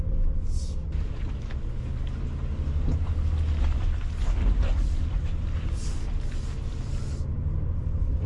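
2023 Honda Pilot TrailSport's 3.5-litre V6 and drivetrain giving a low steady rumble as it climbs a steep, rocky, muddy slope under throttle, with scattered short knocks as the tyres and suspension work over rock.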